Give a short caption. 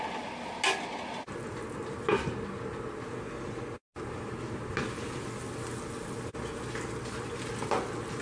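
Pot of seafood-boil broth bubbling on a gas stove, with scattered clicks and knocks of a utensil against the pot.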